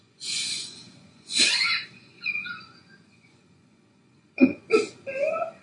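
A woman's breathy vocal sounds: a sharp exhale about half a second in, a cough-like burst about one and a half seconds in, then a few soft murmured syllables near the end.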